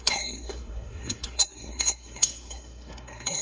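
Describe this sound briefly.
Steel tool tapping against the tank's road-wheel hub as the new outer hub seal is seated.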